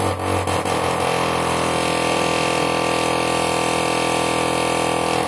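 A loud, steady motor drone, like a mains-powered electric appliance, switched on abruptly and cut off about six seconds later.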